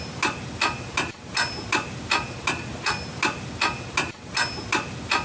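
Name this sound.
clock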